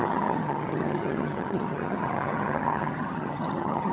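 Steady low road and wind noise of a moving car with its window down, with three faint, short, high chirps.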